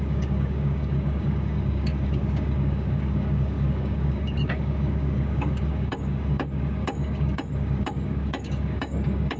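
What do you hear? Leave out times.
An engine idling steadily.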